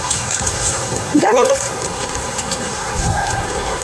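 A dog at a watermelon rind on concrete: a scatter of light clicks from claws and chewing. About a second in there is a short rising vocal sound, with a fainter one near the end.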